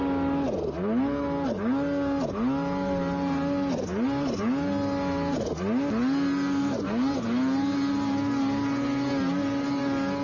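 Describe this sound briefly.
Snowmobile engine revved hard in deep powder, the throttle blipped again and again so the pitch swoops up and falls back, with long stretches held at high revs.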